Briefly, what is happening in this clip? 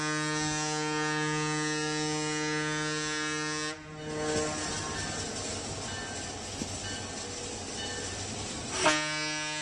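A diesel switcher locomotive's old single-chime horn sounding three blasts.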